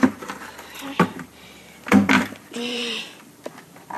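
A few knocks and scuffs of a sneaker against an upturned plastic bucket, the loudest just past halfway, followed by a short strained vocal groan.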